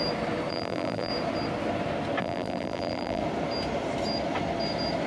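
Steady low room hum and hiss, with a couple of faint clicks about two and four seconds in.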